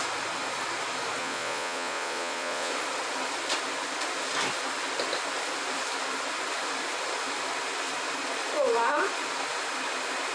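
A steady hiss of background noise, loud enough to be called "muito barulho", with a few faint clicks and a short vocal sound that rises and falls near the end.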